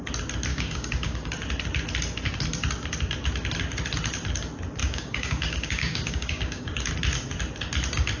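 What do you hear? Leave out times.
Continuous typing on a Vertex ARC 60 keyboard: a plateless, gasket-mount aluminium-case build with lubed Drop Holy Panda X tactile switches, no foam, and cherry-profile keycaps, giving a steady stream of keystrokes.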